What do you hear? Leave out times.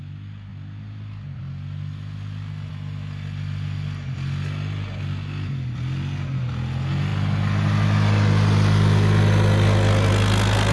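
ATV engine revving and held under throttle as the quad spins donuts and slides on snow-covered ice.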